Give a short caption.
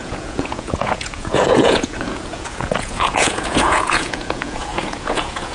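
Close-miked eating sounds: a person biting and chewing soft tofu in chili sauce and fried flatbread.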